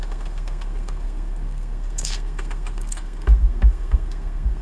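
Light tapping on a computer keyboard over a steady low hum, with a few soft knocks from about three and a half seconds in.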